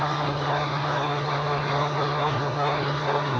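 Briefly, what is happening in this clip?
Troy-Bilt 2800 PSI gas pressure washer, its 190cc OHV engine running steadily under load, with the hiss of the high-pressure water jet spraying against a garage door.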